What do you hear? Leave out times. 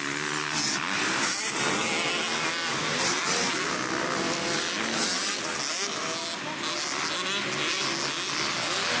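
Motocross dirt bike engines revving hard and backing off again and again, the pitch repeatedly rising and falling as the bikes ride the track.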